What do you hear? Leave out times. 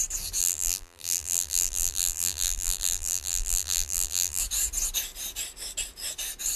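Steel knife blade of a Schrade F57 being ground on a wet Naniwa Pro 320 grit round water stone.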